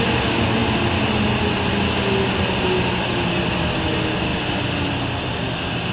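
Running noise inside a Tokyo Metro 07 series subway car as it slows for a station: a steady rumble of wheels and motors with faint tones from the car's Mitsubishi PMSM VVVF inverter drive shifting in pitch. The overall level slowly eases off.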